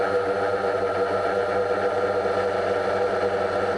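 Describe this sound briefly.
Quadcopter drone's motors and propellers whirring, heard from its own onboard camera: a steady multi-pitched whine whose pitches drift slightly as the drone holds and shifts its position.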